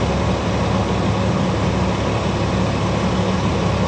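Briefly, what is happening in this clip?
Steady low hum of a fire engine's diesel idling.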